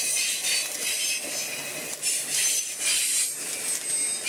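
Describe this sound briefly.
Freight train cars rolling past, their steel wheels giving a loud, high-pitched squeal of several tones at once over the rumble and clatter on the rails. This is wheel flanges and brakes squealing as the train slows for a tight 20 mph curve ahead.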